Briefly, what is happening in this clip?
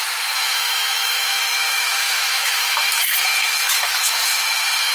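Hydraulic oil pouring steadily from a plastic quart bottle into the filler neck of a Scag Tiger Cub mower's hydraulic reservoir, refilling it after an oil and filter change.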